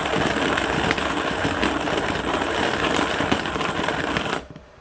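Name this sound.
wooden box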